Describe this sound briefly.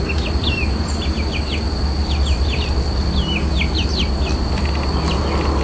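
Steady high-pitched insect drone with many short, quick bird chirps scattered throughout, over a low rumble.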